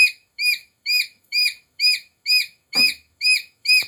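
Domestic chicken chick peeping loudly and regularly, about two short sharp peeps a second without a break: the persistent call of a lone chick in distress. A couple of faint knocks come in the second half.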